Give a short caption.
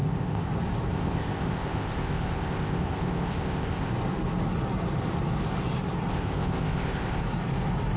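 Car driving, steady engine and road noise heard from inside the cabin.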